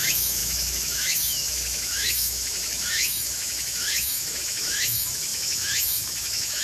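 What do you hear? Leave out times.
Outdoor insect chorus of crickets trilling steadily and high-pitched.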